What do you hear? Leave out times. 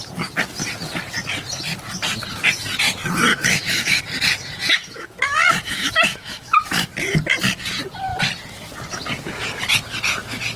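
Two pugs play-fighting, making pig-like grunting and snorting noises in quick, irregular succession.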